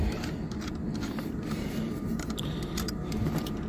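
A single knock at the start, then light clicks and rattles of hands handling a plastic heater blower motor housing, over a steady low hum.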